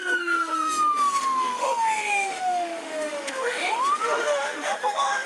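Police car siren in a slow wail, falling steadily in pitch for about four seconds and then sweeping back up, picked up by the dashcam of the squad car in pursuit.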